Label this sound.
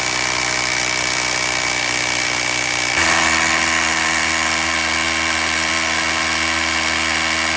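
drill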